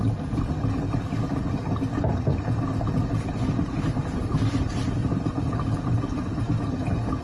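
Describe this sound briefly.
Covered pot of chicken korma simmering gently on a gas hob, a faint steady bubbling under the glass lid, with a few soft clicks.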